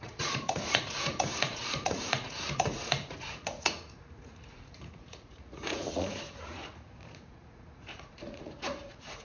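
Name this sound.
balloon pump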